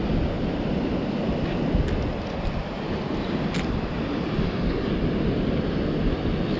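Wind buffeting the microphone over the steady rush of surf, with a couple of faint clicks.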